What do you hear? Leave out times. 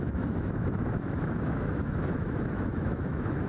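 Steady rush of wind and road noise from a car driving along a paved highway, picked up by a GoPro Hero3+ camera's microphone.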